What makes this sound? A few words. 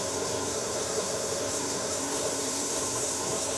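compressed air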